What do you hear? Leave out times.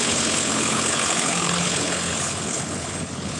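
Eicher 551 4WD tractor's three-cylinder diesel engine running steadily under load while it pulls a cultivator through ploughed soil, with a steady rushing noise over the low engine hum.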